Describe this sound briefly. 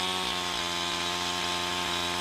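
Chainsaw cutting through a felled tree.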